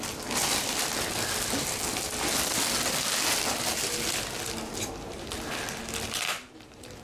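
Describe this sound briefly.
Clear plastic poly bag crinkling and rustling as a fabric laptop sleeve is handled and pulled out of it.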